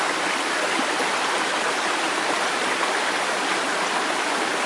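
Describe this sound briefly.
Shallow mountain stream babbling steadily over rocks.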